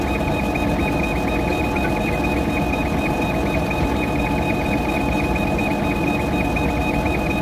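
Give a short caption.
CO2 laser engraver running as it engraves a metal tumbler on a rotary attachment: a steady high whine with fast, even ticking, over a steady low hum.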